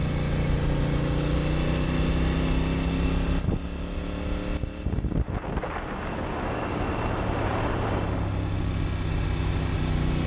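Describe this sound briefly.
Ducati Monster 900's air-cooled L-twin engine under way, its pitch rising and falling through the gears on a slow uphill ride.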